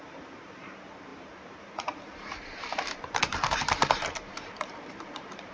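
Typing on a computer keyboard: a quick run of key clicks starting about two seconds in, thickest in the middle and thinning out near the end.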